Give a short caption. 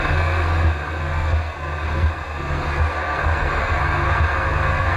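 C-2A Greyhound's twin Allison T56 turboprop engines droning steadily, heard in the cockpit, with a low hum and a steady high whine.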